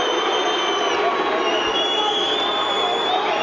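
A large arena crowd cheering and shouting in a steady roar, with long high whistles carrying over it.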